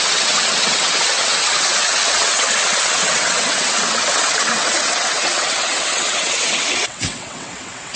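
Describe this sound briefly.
Small stream splashing steadily down over a mossy stone ledge.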